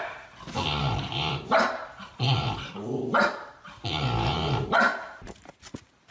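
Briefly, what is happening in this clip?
Husky-type puppy barking and growling in play.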